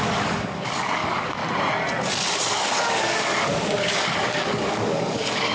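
Giant slalom skis carving and scraping through turns on hard snow: a hissing swish that swells twice in the middle.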